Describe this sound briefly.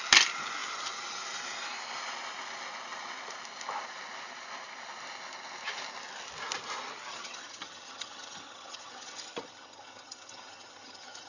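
Kindling being handled and fed into a wood stove, with irregular rustling and clicking.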